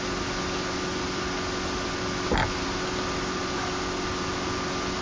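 Steady electrical hum with a hiss, and one short click about halfway through.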